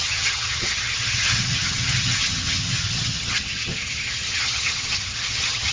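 Sliced carrots and meatballs sizzling in hot oil in a pan while they are stirred, with a few light knocks from the spatula.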